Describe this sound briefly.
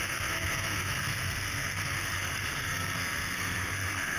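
Two-stroke Polaris snowmobile engine running at a steady trail cruise, mixed with track and wind noise.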